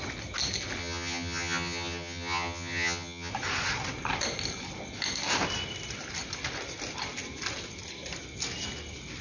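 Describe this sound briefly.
Street dogs being hand-fed, with scattered short sharp sounds over a low background hiss.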